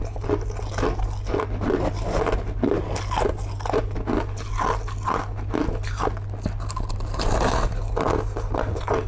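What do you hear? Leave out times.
Crushed ice bitten off a hand-held packed block and chewed in the mouth: a continual run of sharp, irregular crunches.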